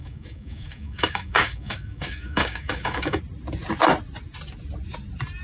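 A deck of tarot cards being handled: a run of light clicks and flicks as cards are pulled, with one sharper snap a little over three and a half seconds in.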